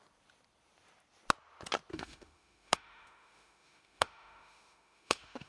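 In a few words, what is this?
hatchet chopping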